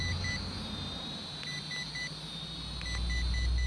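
Toy RC transmitter beeping in three quick runs of short beeps, each run following a button click, as the flip button is tried; the flip does not work on this quad. Under it runs the steady high whine of the Helicute H818HW quadcopter's motors and propellers hovering close by, with wind rumbling on the microphone.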